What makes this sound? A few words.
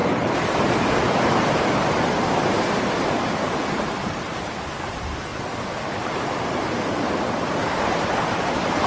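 ocean waves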